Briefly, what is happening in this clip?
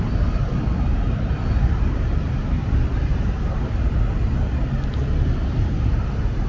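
Steady low vehicle rumble.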